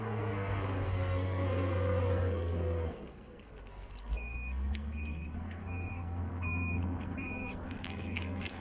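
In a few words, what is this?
cable car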